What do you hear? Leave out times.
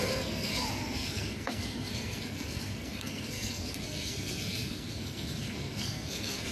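Small birds chirping now and then over steady outdoor background noise, with a few sharp clicks.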